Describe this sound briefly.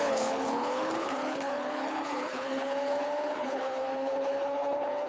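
Two naturally aspirated Suzuki Hayabusa inline-four drag bikes held at steady revs on the line.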